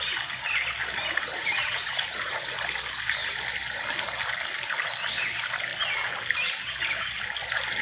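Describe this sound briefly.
Runoff water spilling from a drain pipe into a pond after rain: a steady splashing trickle.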